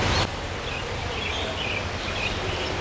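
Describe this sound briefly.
Traffic noise heard from inside a car crawling through dense traffic: a steady low engine hum under road and traffic noise.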